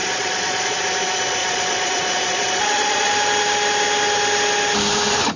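Craftsman power drill running steadily with a 1/8-inch bit, boring a pilot hole into a wooden workbench top. Its whine steps up slightly in pitch about halfway through, stops shortly before the end, then starts again for a moment.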